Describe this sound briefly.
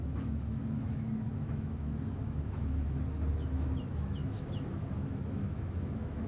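Passenger train running at speed, a steady low rumble of wheels on rails with a hum from the running gear, heard from the open doorway.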